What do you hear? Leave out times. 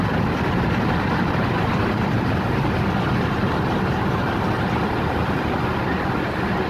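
Car driving along a road, heard from inside the cabin: steady engine and tyre noise.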